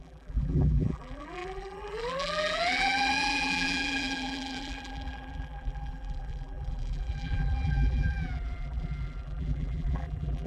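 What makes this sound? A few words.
RC plane motor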